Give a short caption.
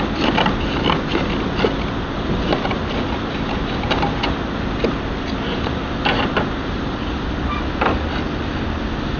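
Natural roof slates being cut and trimmed by hand with a slater's hammer (zax): scattered sharp taps and knocks over a steady outdoor rumble.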